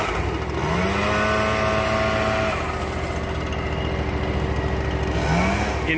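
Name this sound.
leaf blower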